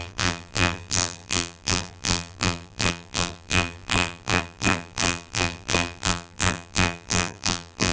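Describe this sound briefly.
Metal meat mallet pounding a butterflied pork loin through plastic wrap, flattening it to an even thickness.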